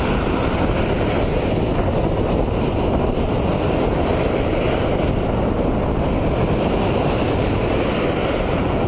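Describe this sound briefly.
Sea surf breaking and washing in.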